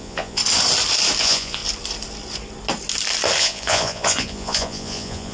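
Small stones rattling and crunching as they are handled and dropped into a flowerpot, then a hand trowel scraping in the pot with a few sharp knocks, the loudest about three seconds in.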